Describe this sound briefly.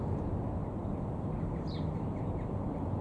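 Robin R3000 light aeroplane's single piston engine droning overhead at a distance.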